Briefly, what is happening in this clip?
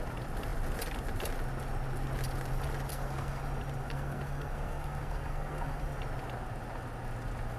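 Toyota Tacoma pickup crawling along a rough dirt road, heard from inside the cab.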